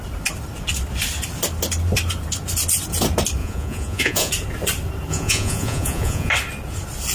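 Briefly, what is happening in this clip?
Two people eating pork ribs with their hands: chewing, with scattered short clicks and knocks of fingers and bones against plates.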